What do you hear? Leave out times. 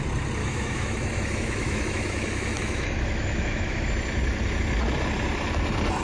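McNeilus rear-loader garbage truck at work: trash cans banging against the hopper as they are tipped in.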